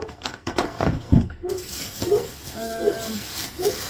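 Grocery packaging being handled: clicking and crinkling with one heavy thump about a second in as a cardboard box is set down, then a plastic produce bag rustling. A short hummed voice sound comes near the end.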